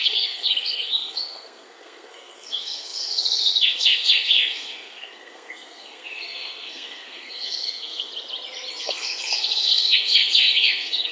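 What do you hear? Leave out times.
Songbirds chirping.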